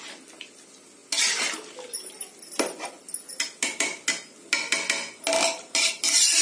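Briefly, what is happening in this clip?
A metal ladle scraping and clinking against a metal pot in irregular strokes while rice is stirred into boiling water.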